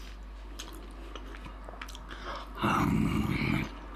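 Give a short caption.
A person chewing and biting slices of grilled pork belly: a steady run of small wet mouth clicks.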